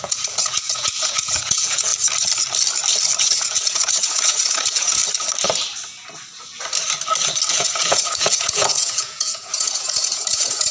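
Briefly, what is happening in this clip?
Wire whisk beating thin martabak batter in a bowl: rapid, continuous clicking and scraping of the wires against the bowl, mixing the batter until smooth.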